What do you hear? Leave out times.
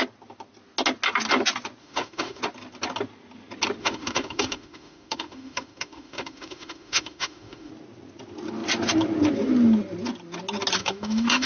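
A steel wood chisel knocked into a wooden slab, cutting out a square hole: sharp, irregular knocks and clicks of the tool biting and chips breaking away.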